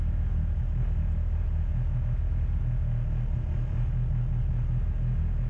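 Peugeot 206 RC's 2.0-litre four-cylinder engine idling with the car at a standstill, a steady low rumble heard from inside the cabin.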